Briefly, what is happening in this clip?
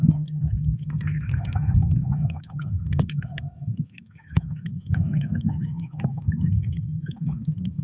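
Muffled water sloshing and gurgling with a steady low rumble and scattered sharp clicks, as picked up by a waterproof camera in the sea.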